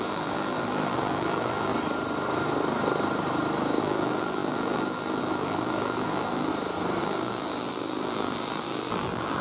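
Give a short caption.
Airbus Helicopters EC135-family rescue helicopter running on the ground with its main rotor turning: a steady mix of turbine whine and rotor noise.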